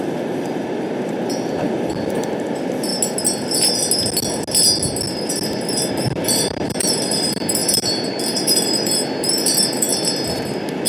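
Steady rush of strong wind, with metal wind chimes ringing again and again from about two and a half seconds in.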